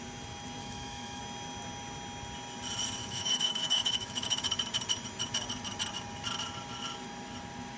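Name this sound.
tool grinder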